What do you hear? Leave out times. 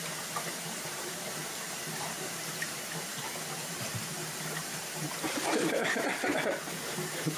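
Water poured from a plastic cup in a thin stream into a shallow tub of water, trickling and splashing steadily over a bathing African grey parrot.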